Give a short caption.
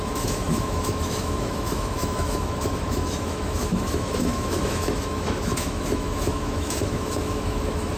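Chinese cleaver slicing bitter gourd on a cutting board: a run of short, uneven chopping knocks. Underneath is a steady low hum with a faint high tone.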